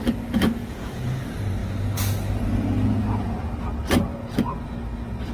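A few sharp clicks and knocks from a plastic solar flood light and its wall bracket as the light is fitted onto the mount, the loudest about three and a half seconds in. A low rumble and a short hiss come in between the clicks, about one and a half seconds in.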